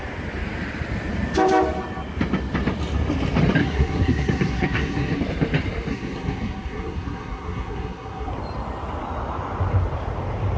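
Metlink Matangi electric multiple unit approaching: one short horn blast about one and a half seconds in, then clicking of wheels on the track and a low rumble that grows as the train draws near.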